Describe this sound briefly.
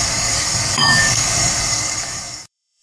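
A single sharp metal clink with a short ring, a steel utensil knocking against the steel saucepan.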